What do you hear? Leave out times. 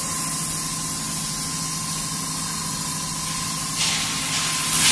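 Haige WXC80S bar peeling machine and JY100 straightening machine production line running.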